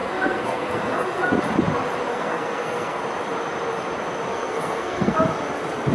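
Train cars rolling slowly through the depot tracks: steady rolling noise with a few heavy wheel clunks over rail joints and points. The cars are a 651 series EMU being shunted by a diesel locomotive.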